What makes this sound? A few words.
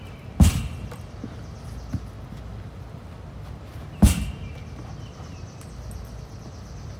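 lacrosse ball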